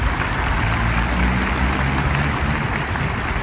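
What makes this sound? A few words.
crowd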